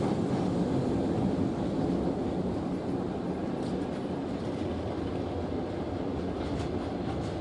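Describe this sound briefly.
A passenger train being brought in by a ChME3 diesel shunting locomotive, its wheels clicking over the rail joints under a steady rolling rumble that slowly grows quieter.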